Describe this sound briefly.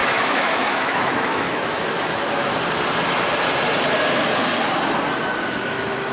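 A line of modern farm tractors, Massey Fergusons and a New Holland among them, driving past one after another, their diesel engines and big tyres swelling and fading with each pass.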